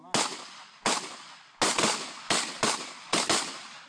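Pistol shots from several shooters firing on the line: about eight sharp reports at uneven spacing, some in quick pairs, each with a short echo tail.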